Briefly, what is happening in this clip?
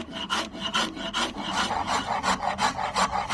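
A hand rasp scraping on a hardwood ebony axe handle in rapid, repeated strokes.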